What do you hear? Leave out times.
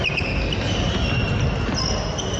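Badminton rally: several sharp racket-on-shuttlecock hits at irregular gaps, with sneakers squeaking on the hardwood gym floor between them.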